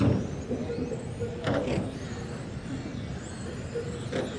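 Radio-controlled 1/10 electric touring cars racing, their motors and gears whining high, the pitch rising and falling with throttle. A sharp knock about a quarter second in is the loudest sound, with softer clicks around two and four seconds in.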